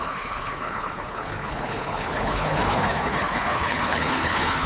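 Car driving along a road, heard from inside the moving car: engine rumble and tyre noise, swelling a little about halfway through.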